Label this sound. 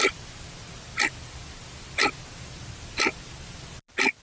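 clock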